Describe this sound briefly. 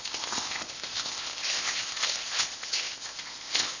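Irregular rustling and crackling of dry leaves, twigs and branches, as a person in a bee suit pushes through brush and steps over the leaf litter.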